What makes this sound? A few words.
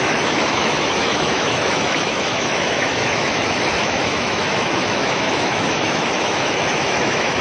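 floodwater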